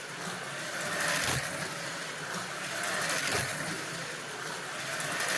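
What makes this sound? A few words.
slot car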